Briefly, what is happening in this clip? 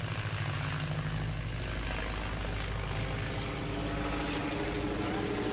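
Junkers Ju 52 trimotor's three radial engines at full takeoff power, a loud steady propeller drone as the plane rolls down the runway and climbs away.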